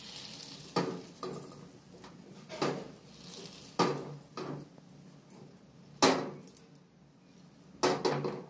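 A metal kadhai knocking and scraping against the gas stove's pan support as it is shifted about on the burner: about eight separate clanks at irregular intervals, each with a short ring.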